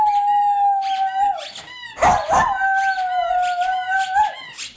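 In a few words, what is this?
dog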